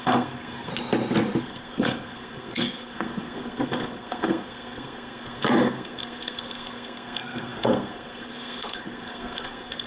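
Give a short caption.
Pliers working a small hose clamp and the fuel hose off the metal fittings on top of a truck's fuel tank: a string of sharp, irregular metal clicks and knocks, with a steady low hum underneath.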